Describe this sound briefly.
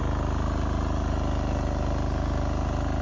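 Walk-behind power tiller's engine running steadily under load as its tines work through the soil.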